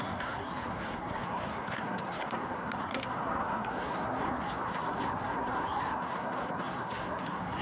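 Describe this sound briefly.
A wide flat watercolour brush sweeping clear water across the paper in soft scraping strokes, wetting the sheet before any paint goes on, over a steady outdoor background hiss.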